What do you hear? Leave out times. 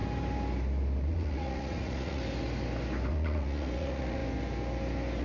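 Amphibious Hitachi Zaxis 130 excavator's diesel engine and hydraulics running steadily while digging, with a deep hum and a steady whine that dips briefly in pitch a few times.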